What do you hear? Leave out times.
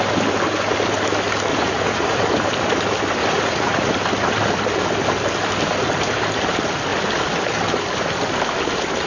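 Lake drain outlet pipe discharging a steady stream of muddy water that splashes down below its mouth. The drain is running freely, its beaver clog cleared.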